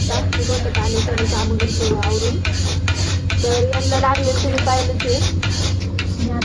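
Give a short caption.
Bucket milking machine at work.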